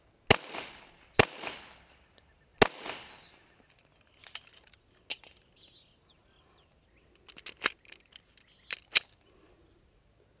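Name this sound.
pistol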